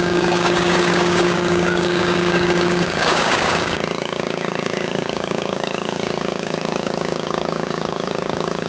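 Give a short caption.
A small motorboat's engine running at a steady pitch as it passes.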